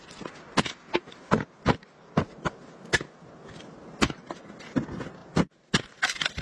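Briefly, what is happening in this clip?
Hatchet chopping firewood on a chopping block.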